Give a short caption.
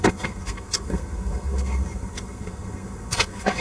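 A few faint, sharp clicks and taps of a small circuit board being handled and set down on a plastic cutting mat, with near-quiet room tone between them.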